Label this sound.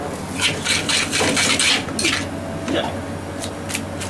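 tongs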